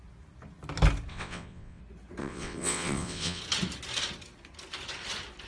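Wooden baby gate with wire mesh knocking and rattling as a kitten climbs over it: one sharp thump about half a second in, then a run of irregular clicks and rattles.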